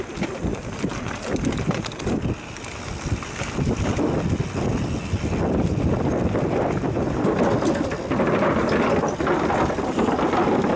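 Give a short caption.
Mountain bike riding fast down a dirt singletrack.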